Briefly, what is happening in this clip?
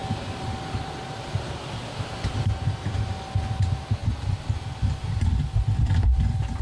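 Handling noise from a handheld camcorder carried by a floating astronaut: irregular soft knocks and a few sharp clicks. Under it is a faint steady hum from the space station's equipment.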